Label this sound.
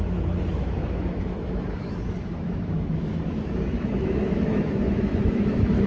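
outdoor ambience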